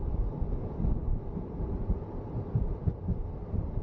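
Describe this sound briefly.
Wind buffeting the microphone at the open door of a moving passenger train, over the running rumble of the coach on the track. The noise is loud and gusty throughout.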